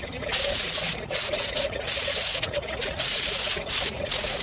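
Sandpaper rubbed by hand over a black-painted barbecue grill panel in repeated back-and-forth strokes with short pauses between them, scuffing the old finish so new paint will stick.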